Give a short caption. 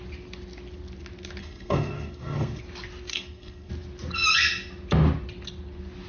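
Boiled crawfish being peeled by hand in nitrile gloves: scattered small cracks and crackles of shell.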